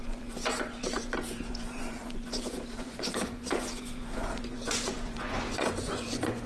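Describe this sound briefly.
A screwdriver tightens the bolt of a roof-crossbar foot, with a series of sharp, irregularly spaced clicks from the torque-limiting tool. The click is the sign that the bolt has reached its set tightness and the crossbar foot is secured.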